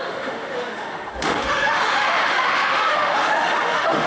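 A cream pie smacks into a man's face with one sharp splat about one and a half seconds in, followed by steady laughter.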